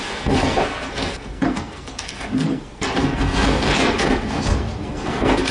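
A knife slicing through packing tape on a cardboard box, a run of short scratchy rasps and scrapes as the blade drags along the seams, the loudest about four seconds in.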